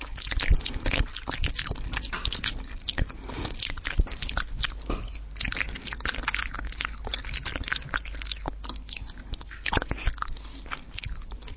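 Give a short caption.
ASMR mouth sounds close to the microphone: a dense, irregular run of short wet clicks and smacks.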